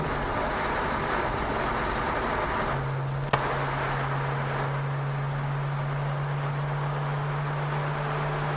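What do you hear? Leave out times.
BMW 335i's twin-turbo N54 straight-six through an Eisenmann race exhaust, heard from inside the car while driving.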